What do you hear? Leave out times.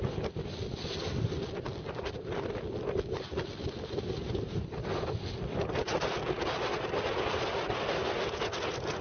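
Wind blowing across the microphone, a continuous rushing that swells in gusts several times and eases between them.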